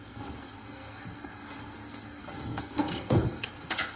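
Drawer on metal telescopic slide channels pushed shut about three seconds in: a short sliding rush, then clicks and a loud knock as it closes, with one more click just before the end.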